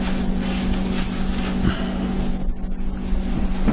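Steady low hum with a constant hiss of background noise.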